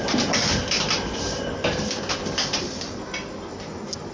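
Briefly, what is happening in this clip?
A 50-year-old platen letterpress machine running.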